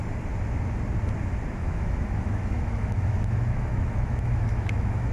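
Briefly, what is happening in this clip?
Steady low rumble of outdoor background noise.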